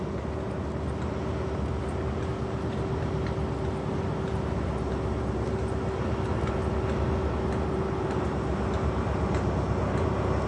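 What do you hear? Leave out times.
Class 43 HST diesel power car idling at a standstill: a steady low engine rumble with a constant hum above it, growing gradually louder.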